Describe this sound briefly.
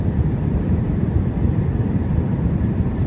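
Steady low roar inside the cabin of an Airbus A321 on approach: engine and airflow noise heard from a window seat, with a faint steady whine above it.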